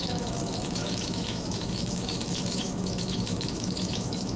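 Ghee sizzling with fine crackles as it melts in a hot pot, a steady hiss.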